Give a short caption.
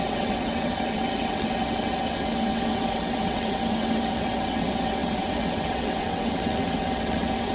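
Small CNC lathe running, its spindle turning a plastic bar at constant speed while a parting tool cuts into it, giving a steady machine whine with a fixed high tone.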